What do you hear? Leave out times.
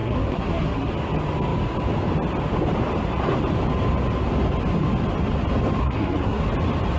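Osaka Metro 66 series commuter train running at speed, heard from inside the car: steady wheel-on-rail running noise with a faint steady high tone above it.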